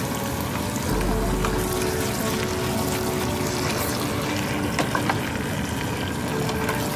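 Chicken pieces sizzling in a stockpot with tomatoes, onion and ginger as they are stirred and turned with a wooden spoon. Two short knocks about four and a half seconds in.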